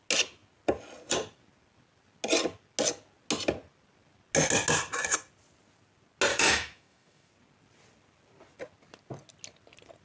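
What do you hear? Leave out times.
Stand mixer's flat beater slapping thick choux pastry dough against a stainless-steel bowl.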